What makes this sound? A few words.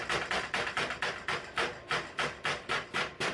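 cake pan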